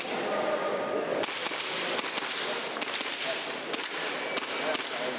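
A quick string of sharp shots from an airsoft pistol, some in close pairs, beginning about one and a half seconds in.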